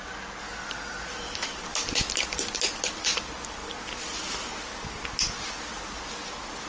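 Sharp little plastic clicks from a squeeze bottle of acrylic paint being handled: a quick run of about six clicks, then a single click a couple of seconds later.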